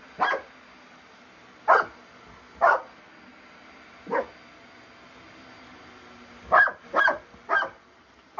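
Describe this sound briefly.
A large dog barking: about a dozen short single barks at irregular gaps.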